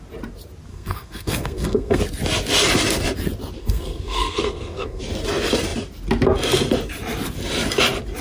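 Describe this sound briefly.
Crust of a freshly baked fruit loaf rasping and crackling under hands as the loaf is handled and broken open.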